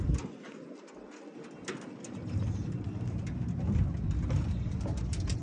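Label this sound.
footsteps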